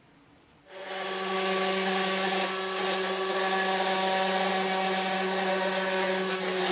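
Small battery-powered electric motor and fan of a homemade hovercraft switching on about half a second in and running at a steady pitch.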